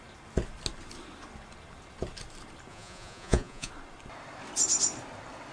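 Hand-pushed carving gouge cutting into a wooden log: a few sharp clicks and knocks as the edge bites and chips break away, and a short rattly scrape about four and a half seconds in.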